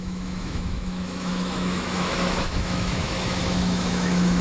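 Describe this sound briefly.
Chiltern Railways Class 168 diesel multiple unit passing along the platform, its underfloor diesel engines making a steady drone under power.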